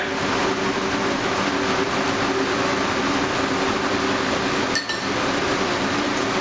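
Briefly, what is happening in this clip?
Commercial kitchen exhaust hood fans running steadily.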